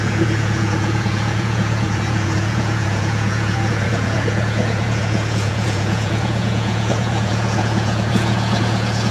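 Backhoe's diesel engine running steadily with a constant low hum.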